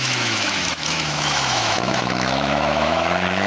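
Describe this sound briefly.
Racing cars' engines revving hard through a cone slalom: the pitch dips and climbs with braking and acceleration and drops sharply at gear changes.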